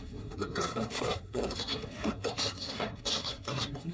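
Irregular scraping and rubbing, many short scrapes and knocks in quick succession.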